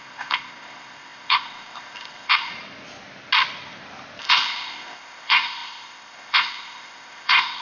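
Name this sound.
clock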